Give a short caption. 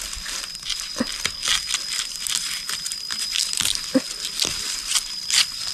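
Dry leaves and twigs crackling and snapping.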